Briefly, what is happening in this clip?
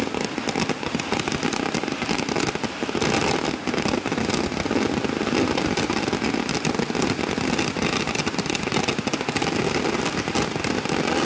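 Kerala temple-festival fireworks (vedikkettu) going off in a dense, unbroken barrage: rapid explosions run together into one continuous crackle and rumble.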